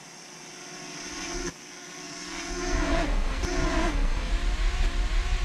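DJI Mini 2 quadcopter's propellers buzzing with a high whine. The sound grows louder, and about halfway in its pitch wavers and bends as the drone manoeuvres. Wind rumbles on the microphone.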